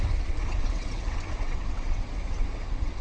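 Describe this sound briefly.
River rapids rushing around an inflatable kayak, with the splashing of paddle strokes.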